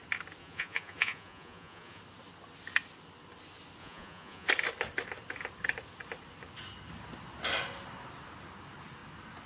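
An insect's steady high trill, cutting out briefly a little past the middle, under several runs of sharp clanks and rattles, the loudest cluster about four and a half seconds in.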